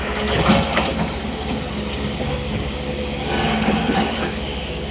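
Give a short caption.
SANY SY220C hydraulic excavator's diesel engine running steadily, under repeated knocking and clattering of stone as the bucket works the rock.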